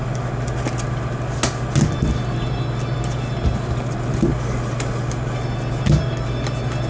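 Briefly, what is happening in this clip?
Trading cards and plastic card sleeves being handled and flipped through, with a few short clicks and taps.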